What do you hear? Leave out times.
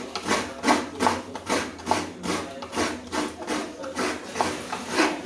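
Coconut half being scraped back and forth against the serrated metal blade of a kudkuran, a wooden coconut-grater stool.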